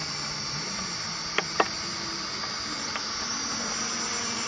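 Hubsan H502S Desire quadcopter's propellers whining steadily in flight as it drifts while being trimmed, a high hum that grows a little louder toward the end. Two short clicks about one and a half seconds in.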